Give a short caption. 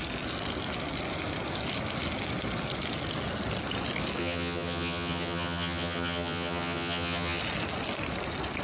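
Fish fillets frying in oil in a small pan over a gas canister camp stove, a steady sizzle with fine crackling.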